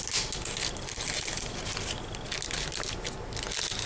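Clear plastic packet crinkling as it is handled by hand, with irregular sharp crackles that are loudest just after the start and again near the end.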